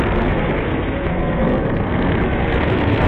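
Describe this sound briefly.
Loud rushing wind noise from airflow over the microphone of a small camera mounted on a gliding RC sailplane, rising and falling in loudness as the plane banks and changes speed.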